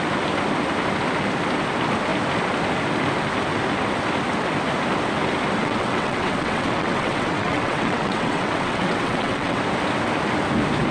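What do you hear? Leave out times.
Steady rain falling, an even hiss that holds constant with no let-up or separate drops standing out.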